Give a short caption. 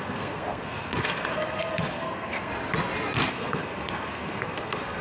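Basketball dribbled on a hard outdoor court.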